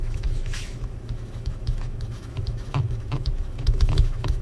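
A stylus writes on a tablet, making a string of light, irregular ticks and scratches over a low steady hum.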